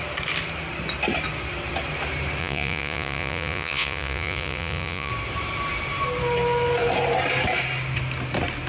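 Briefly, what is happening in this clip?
A vehicle engine running with a steady low hum, with a few sharp knocks and rattles over it.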